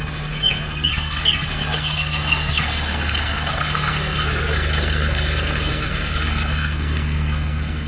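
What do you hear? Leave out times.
Street ambience.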